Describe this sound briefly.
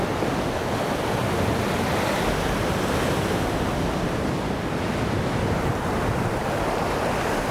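Mediterranean sea surf washing onto the shore in a steady rush, with wind buffeting the microphone.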